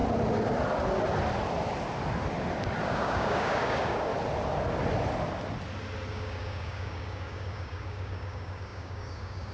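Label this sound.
locomotive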